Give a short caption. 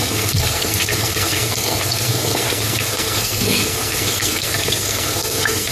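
Battered squash blossoms frying in shallow cooking oil in a pan: a faint, steady crackling sizzle. A few light clicks come from a fork turning the flowers against the pan.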